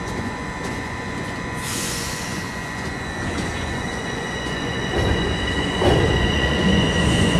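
Bombardier Toronto Rocket subway train starting to pull out of the station. A burst of hiss comes about one and a half seconds in. A high steady tone then comes in as the train gets moving, and a low rumble builds and grows louder over the last three seconds.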